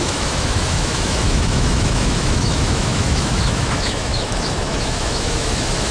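Outdoor wind noise: a steady low rumble and hiss of wind buffeting the microphone, with a few faint high bird chirps in the second half.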